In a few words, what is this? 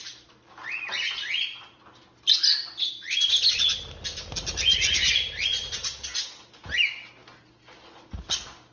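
budgie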